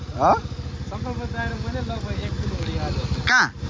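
Small motorbike or scooter engine running steadily at low revs, a low even pulse. A man's voice calls out briefly twice over it, about half a second in and again near the end.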